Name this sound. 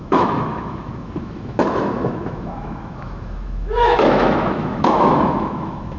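tennis ball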